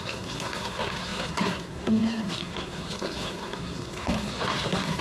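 Wooden spoon stirring thick pasta and broccoli in an enameled cast-iron Dutch oven: soft scrapes and small knocks against the pot, with a faint sizzle of the food cooking underneath. One sharper knock comes about four seconds in.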